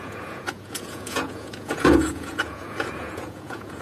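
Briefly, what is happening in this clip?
Plastic zip ties being threaded through the cooler-mount holes of a motherboard and handled: scattered clicks and taps.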